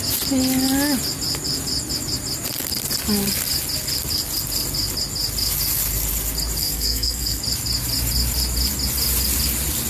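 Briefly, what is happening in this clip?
Caged stray cat meowing several times, short separate calls spread out, against a steady high pulsing chirr.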